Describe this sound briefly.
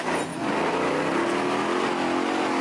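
Modified Jeep Wrangler YJ off-roader's engine revving hard as it climbs a loose dirt hill.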